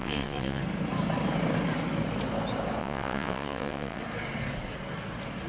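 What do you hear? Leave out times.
A helicopter's steady engine and rotor drone, with people talking indistinctly in the background.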